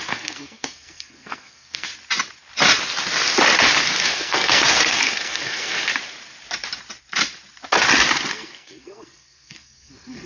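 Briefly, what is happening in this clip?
Oil palm fronds being cut with a long-pole harvesting sickle (egrek): a long run of sharp cracks and crackling, rustling crashes as dry fronds are cut and fall through the undergrowth.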